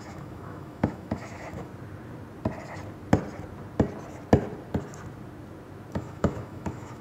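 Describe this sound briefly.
Pen writing, faint: about a dozen sharp, irregularly spaced taps with short scratchy strokes between them as symbols are written.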